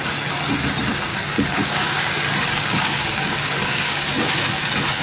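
Blended chili paste sizzling steadily in hot oil in a wok, with salted fish in it, and a few light taps of a metal spatula.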